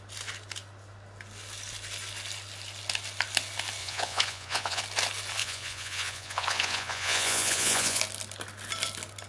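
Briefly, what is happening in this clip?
Clear plastic piping bag crinkling in the hand while small beads pour out of its tip onto slime.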